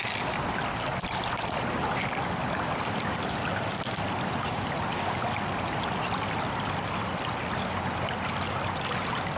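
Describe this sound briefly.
Shallow creek running steadily over a rippled gravel bed, an even rush of water.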